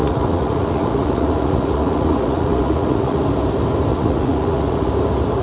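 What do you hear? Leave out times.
Steady cabin noise of a Bombardier CRJ-700 regional jet in flight: the drone of its two rear-mounted turbofan engines and the rush of airflow, low and constant, with a faint steady whine on top.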